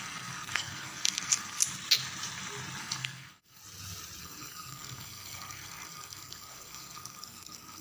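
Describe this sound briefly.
Maggi noodles and peas sizzling and simmering in a steel pan, stirred with a steel spoon that scrapes and gives scattered sharp clinks against the pan.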